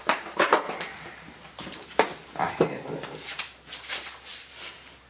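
Loose sheets of paper rustling and crackling as they are handled and turned over close to a handheld microphone, in a string of sharp, irregular crackles that thin out near the end.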